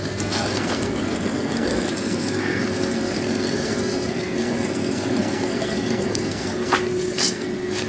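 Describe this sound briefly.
Water from a garden hose.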